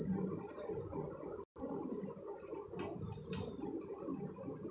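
A cricket chirping in a steady, high-pitched pulsing trill, about ten pulses a second. The sound cuts out completely for a moment a little over a second in.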